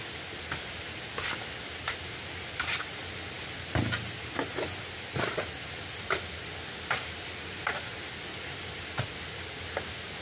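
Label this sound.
knocking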